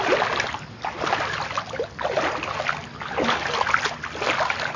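Footsteps wading through shallow floodwater, a slosh and splash with each step, coming irregularly about once or twice a second.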